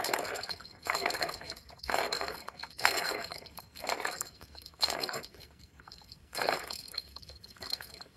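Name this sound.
cat toy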